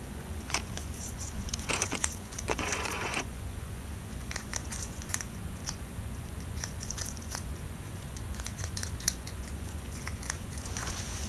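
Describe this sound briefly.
Hamster nibbling and crunching a piece of yellow bell pepper: scattered small crisp clicks and short crunchy bursts over a steady low background hum.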